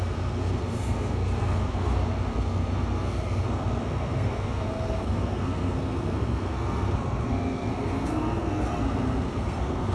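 Steady low rumble and running noise inside a moving light-rail train, with a faint wavering whine over it.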